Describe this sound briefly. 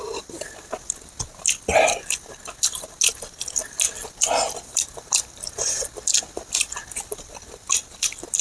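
A person chewing food close to the microphone, with many sharp, irregular crunches and mouth clicks between softer wet chewing.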